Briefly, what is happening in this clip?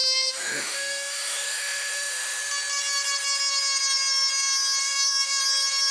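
Handheld electric rotary tool running at a steady high speed with a constant high whine while its bit grinds and carves into an ebony wood cup.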